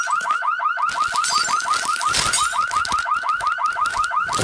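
Car alarm going off in a rapid chirping warble, about eight rising chirps a second, with a sharp knock about halfway through and another near the end.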